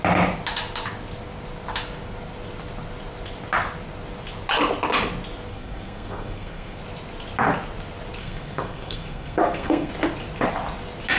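Kitchen items clinking and knocking against a mixing bowl and the countertop: irregular short clacks, a few ringing briefly.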